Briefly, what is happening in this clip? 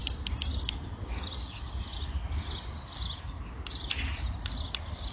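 Small birds chirping in quick, short repeated notes throughout, over a steady low rumble on the microphone, with a few sharp clicks.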